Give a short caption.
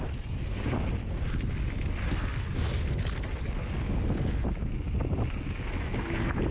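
Steady, loud wind rumble over the microphone of a camera on a moving mountain bike, with scattered clicks and rattles.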